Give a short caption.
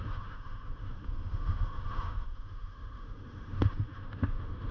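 Wind buffeting the microphone of a skier's camera during a downhill run, a steady low rumble, with skis scraping and chattering over packed snow.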